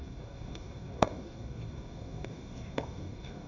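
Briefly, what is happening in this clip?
Pickleball rally.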